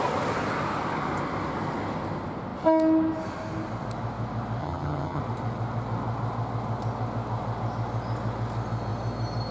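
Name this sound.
diesel locomotive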